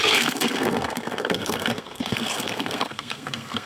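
Ice cubes sliding off a steel plate and splashing into a large pot of strawberry milkshake, followed by scattered clinks and knocks that die away over the next few seconds.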